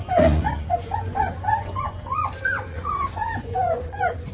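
Four-week-old miniature Bernedoodle puppies whimpering and yipping: many short, high, rising-and-falling calls, a few a second, dying away near the end. A soft bump comes about half a second in.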